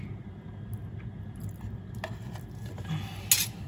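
Metal spoon scooping solidified beef fat off cooled oxtail broth in a slow-cooker crock: soft squishing and scraping, with a few sharp clinks of the spoon against the crock in the second half.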